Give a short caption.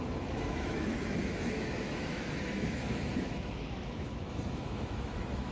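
Indian Railways electric locomotive and its passenger coaches rolling past, a loud steady rumble of wheels on the rails.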